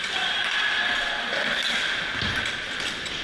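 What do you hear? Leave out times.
Ice hockey play at the net.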